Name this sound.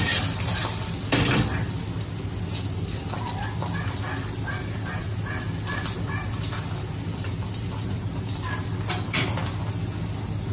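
frying egg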